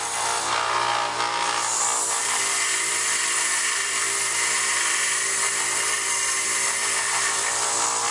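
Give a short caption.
Bench belt grinder running with a steady motor hum while a hand-forged steel awl-chisel is ground on its belt. The grinding hiss swells and drops several times as the steel is pressed to the belt and eased off.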